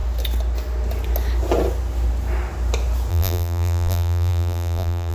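Irregular small clicks and taps of a plastic hook and rubber bands against the plastic pegs of a band loom as the bands are hooked and pulled over, heard over a steady low hum.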